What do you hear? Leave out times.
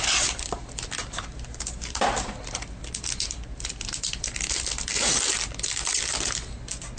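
Plastic wrapping on a pack of Bowman Sterling baseball cards being torn open and crinkled, with irregular crackling and rustling as the cards are handled.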